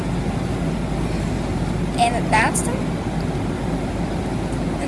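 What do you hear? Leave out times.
Airliner cabin noise: a steady, loud low rumble throughout, with a few brief snatches of voice over it.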